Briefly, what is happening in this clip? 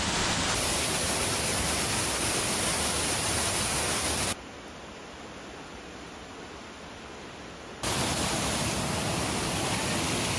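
Falling and rushing water from waterfalls and fast mountain streams, a steady noise of water heard across a string of clips.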